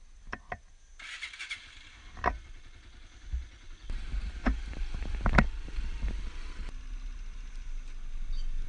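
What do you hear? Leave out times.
Small motorcycle riding over a rough dirt track: a steady low engine-and-wind rumble with repeated knocks and rattles as it jolts over bumps.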